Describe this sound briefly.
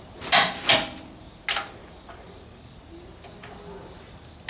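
Click-type torque wrench tightening bolts into freshly repaired threads in a tractor's frame.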